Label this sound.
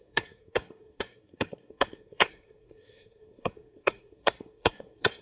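hammer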